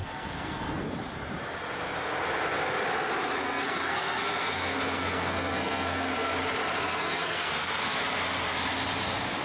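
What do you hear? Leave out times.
Class 150 Sprinter diesel multiple unit pulling away from the platform and passing close by. Its diesel engines run with a low steady note under the wheel and rail noise.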